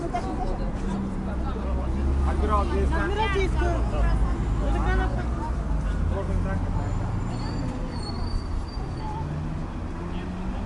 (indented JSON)
{
  "title": "Nevskij Prospect, San Pietroburgo, Russia - Walking in Nevskij Prospect",
  "date": "2016-07-26 17:05:00",
  "description": "Binaural recordings. I suggest to listen with headphones and to turn up the volume.\nWalking through Prospect Nevskij, the very heart of St Petersburg.\nRecordings made with a Tascam DR-05 / by Lorenzo Minneci",
  "latitude": "59.94",
  "longitude": "30.31",
  "altitude": "22",
  "timezone": "Europe/Moscow"
}